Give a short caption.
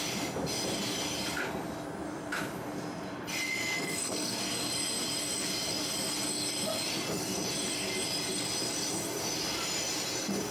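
KiHa 110 diesel railcar running, heard from inside the car at the front.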